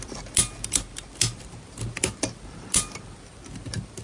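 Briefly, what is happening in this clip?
A Sony TCM-450 cassette recorder's metal tape mechanism clicking as it is handled and prodded with a small screwdriver: about seven sharp, irregular clicks.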